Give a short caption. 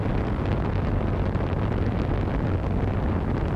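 A drone's motors and propellers running in flight, heard from the camera mounted on it: a steady low hum mixed with a rush of air.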